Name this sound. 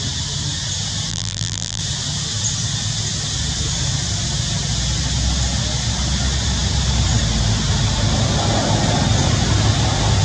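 vehicle engine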